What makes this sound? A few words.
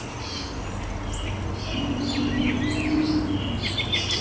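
songbird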